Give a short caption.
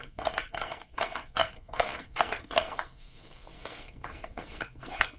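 A cloth rag rubbing and wiping over the metal rods, shafts and gears under a Singer 401A sewing machine, scrubbing off old oil and black gunk.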